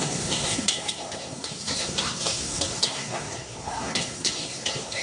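Char kway teow stir-frying in a large wok: steady sizzling, with a metal spatula scraping and clanking against the wok again and again.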